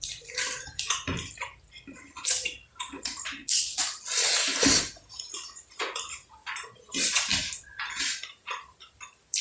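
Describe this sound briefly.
Close, wet eating sounds: chewing and mouth noises of someone eating rice and fish curry by hand, with soft squelches of fingers working rice into curry, in irregular short clicks and squishes.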